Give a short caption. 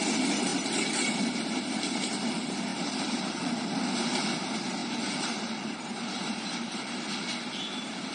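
Broad-gauge LHB passenger coaches rolling past on the rails.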